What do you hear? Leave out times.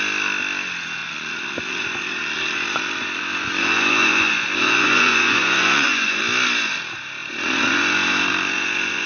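Dirt bike engine under way, its pitch rising and falling again and again as the throttle opens and closes, heard close up from a camera on the bike.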